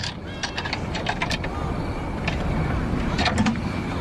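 Irregular clicks and rattles of buckles and hardware as a marching drum is strapped on.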